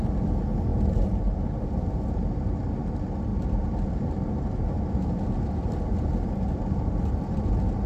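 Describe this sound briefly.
Steady road and engine noise heard inside the cabin of a vehicle cruising along a paved highway, a constant low rumble with no changes.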